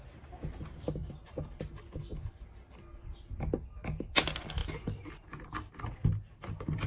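Screwdriver and hands working on a plastic fan frame and its motor: a run of small clicks and knocks, with a sharper clatter about four and a half seconds in.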